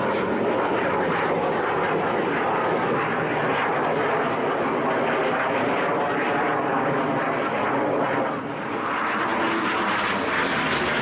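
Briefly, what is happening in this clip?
Yakovlev Yak-130 jet trainer's twin turbofan engines at high power as it flies a display overhead. The loud jet noise sweeps down in pitch as the aircraft passes and shifts continuously as it manoeuvres.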